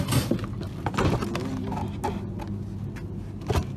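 Scattered light knocks and clicks over a steady low hum of shop background noise, the sharpest knock about a second in and another near the end.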